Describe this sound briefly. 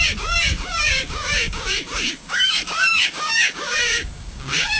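Mouth-blown predator hand call sounding a rapid series of short distress cries, each note rising and falling in pitch.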